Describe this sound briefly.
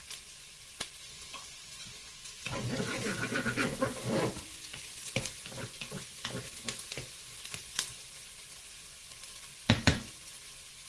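Onions and shallot sizzling in butter in a Cookeo multicooker's bowl on browning mode: a steady soft hiss with scattered crackles and pops.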